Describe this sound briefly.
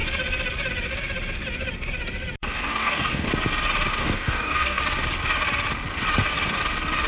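Electric motor and geared drivetrain of a WPL C74 radio-controlled Jimny crawler whining steadily as it drives over snow.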